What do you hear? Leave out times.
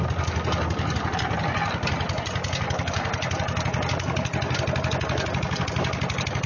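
Small stationary engine running steadily with a rapid even beat, driving a sugarcane crusher's rollers through a flat belt.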